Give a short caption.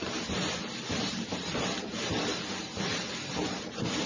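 Red cups being shuffled quickly over a cardboard box: a few separate knocks.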